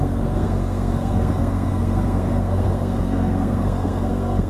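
BMW R1200GS boxer-twin engine running steadily at a light cruise of about 30 mph, a low even hum mixed with wind and road noise.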